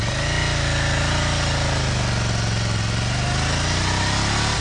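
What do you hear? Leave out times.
Ducati Scrambler 800's air-cooled L-twin engine through its standard muffler, growing louder as the bike approaches, its pitch rising and bending with the throttle.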